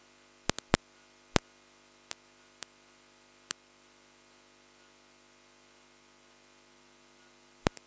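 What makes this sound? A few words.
clicks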